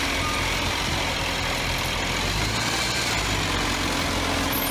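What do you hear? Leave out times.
Side-loader garbage truck's diesel engine running steadily.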